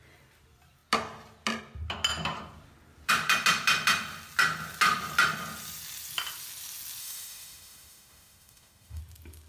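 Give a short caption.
A plastic ladle clicks and knocks sharply against a bowl and pan as pancake batter is stirred and ladled out.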